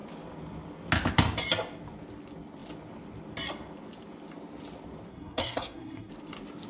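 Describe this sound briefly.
Metal tongs clinking and scraping against a steel pot and mixing bowl as spaghetti is lifted across.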